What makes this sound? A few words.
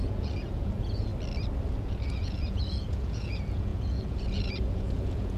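bird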